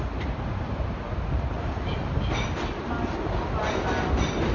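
New York City subway train standing at a platform with a steady low rumble, then a chime about two and a half seconds in as its doors slide open, and passengers' voices.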